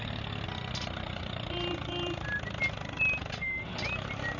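Tractor engine running steadily, a low rumble, with a few short high chirps above it.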